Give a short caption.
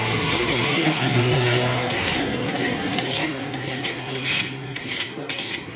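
A butcher's knife being sharpened.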